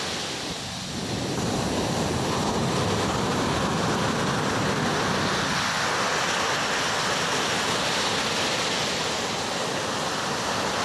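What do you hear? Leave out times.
Atlantic Ocean surf breaking and washing up the beach.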